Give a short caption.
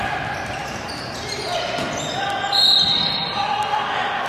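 A basketball bouncing on a hardwood gym floor, mixed with players' and spectators' shouts that echo around a large gym.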